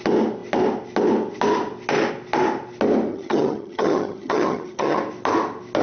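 Mallet blows driving a flat belt pulley onto a stainless steel shaft, a snug press fit. The strikes come evenly, about two a second, and each rings briefly.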